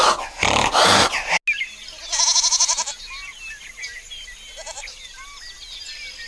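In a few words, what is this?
animal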